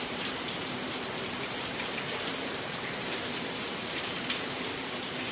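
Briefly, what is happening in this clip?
Heavy rain pouring down, with water running off a roof edge and splashing into standing water.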